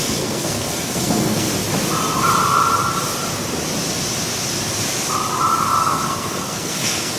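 Chalk scratching on a blackboard as a hand writes, over a steady hiss of room noise. Two longer scraping strokes come, one a little over one and a half seconds in and one about five seconds in.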